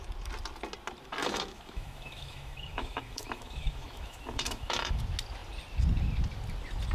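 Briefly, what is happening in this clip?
Scattered clinks and knocks of metal kitchen utensils being handled.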